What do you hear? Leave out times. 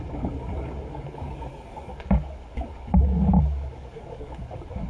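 Scuba diver's regulator breathing underwater.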